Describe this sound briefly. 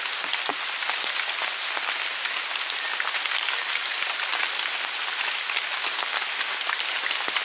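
Steady rain falling on forest leaves and a tarp shelter: a continuous hiss thick with separate drop hits.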